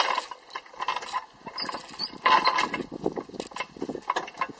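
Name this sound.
floor jack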